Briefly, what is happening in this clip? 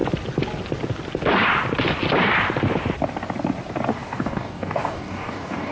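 Horses galloping, hoofbeats pattering quickly throughout.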